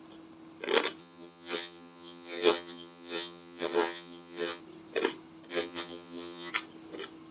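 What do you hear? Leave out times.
Close-miked chewing of crispy fried Indonesian snacks (gorengan).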